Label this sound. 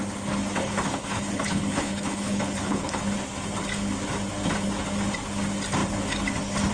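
washing machine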